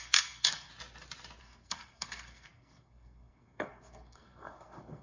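Magazine cap of a Winchester SXP pump shotgun being unscrewed by hand: a run of sharp clicks as it turns, thinning out after the first second, then one more click near four seconds in and some light rubbing of metal.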